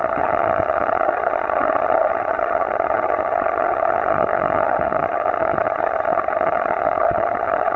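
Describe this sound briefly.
Steady underwater noise picked up by a submerged camera: a constant rushing hiss of water with irregular faint low thumps of water moving against the camera.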